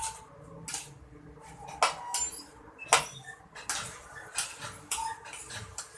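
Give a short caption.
Knife clicking and tapping irregularly against a bowl and board as cucumber is sliced by hand over a plastic bowl.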